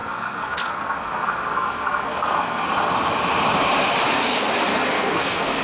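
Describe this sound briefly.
Taiwan Railways E1000 push-pull Tze-Chiang express running through the station at speed.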